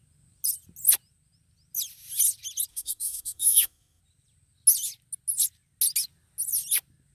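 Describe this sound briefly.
Grey francolin calling.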